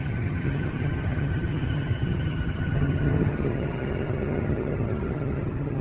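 Steady low rumble of jet aircraft engines across an airfield, with a faint whine that slowly falls in pitch. A gust of wind hits the microphone about three seconds in.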